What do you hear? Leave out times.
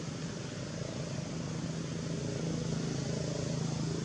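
A motor running.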